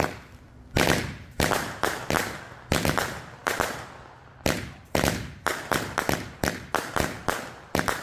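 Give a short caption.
Winda 'Fun Fuel' 50-shot firework cake firing: a rapid run of launches and bursting bangs, often several in quick succession, with brief pauses between groups.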